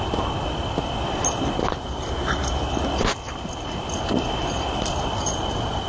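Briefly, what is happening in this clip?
A dog playing with a ball on grass: scattered soft knocks and thumps.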